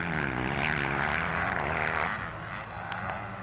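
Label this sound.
motorcycle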